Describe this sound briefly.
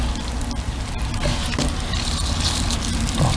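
Gloved hand digging through damp worm bin bedding, a soft, uneven rustling and crackling.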